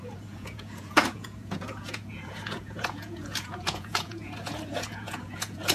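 Hand whisk beating Yorkshire pudding batter in a plastic jug as milk is added: quiet, irregular clicks and taps of the whisk against the jug, with one sharper knock about a second in.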